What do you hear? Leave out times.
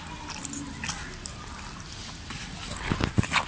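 Hand squeezing and mixing thick gram-flour batter in a steel bowl.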